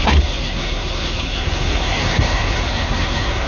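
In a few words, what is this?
car door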